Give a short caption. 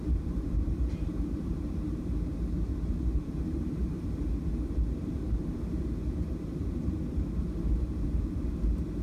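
Boeing 737-700 cabin noise while taxiing: the CFM56-7B jet engines at low taxi thrust, heard through the fuselage as a steady low rumble.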